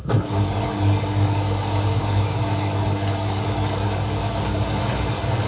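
Hoover H-Wash 700 front-loading washing machine starting up again after a brief pause and running with a steady low hum. Its drum is not spinning at speed because a suds lock, set off by too much foam, is holding back the second spin.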